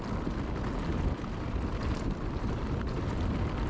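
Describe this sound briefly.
Mountain bike rolling along a rough trail: a steady rush of wind on the microphone over rumbling tyre noise, with a few sharp rattling clicks.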